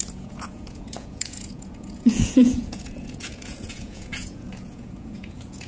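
Indian ringneck parrot eating chopped soft food from a plate: scattered small clicks and crunches of its beak picking up and chewing the food, with one louder knock about two and a half seconds in.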